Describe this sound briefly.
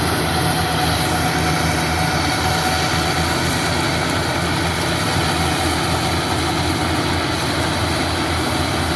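Yanmar YH880 combine harvester's diesel engine running steadily while it harvests rice, a continuous low hum with no change in pace.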